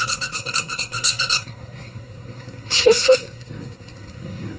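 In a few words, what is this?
squeaky toy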